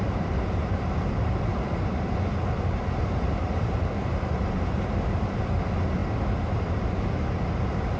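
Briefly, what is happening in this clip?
Steady low engine rumble of idling vehicles heard from inside a stopped car's cabin.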